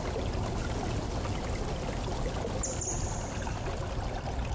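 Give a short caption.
Steady running-water sound, an even rushing like a stream or a running tap.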